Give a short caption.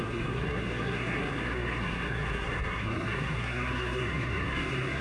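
ATV engine running under way, its pitch rising and falling as the throttle opens and closes, with a few sharp knocks.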